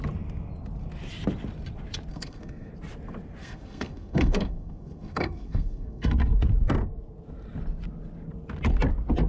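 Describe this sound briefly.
Scattered knocks and thumps on a fishing kayak.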